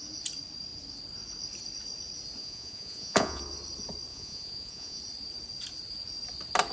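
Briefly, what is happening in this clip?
Insects trilling steadily in a high, continuous chorus, broken by a few sharp knocks.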